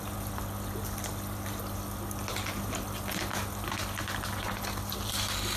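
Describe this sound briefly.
Aquarium filter running, with water trickling back into the fish tank over a steady low hum.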